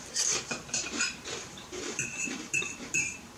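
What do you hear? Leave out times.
A metal fork clinking and scraping against a ceramic plate while picking up food: many short clicks, some with a brief ring, coming in bunches.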